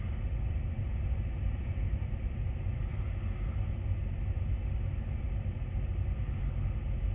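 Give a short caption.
Wind buffeting the microphone: a steady, low, gusty rumble.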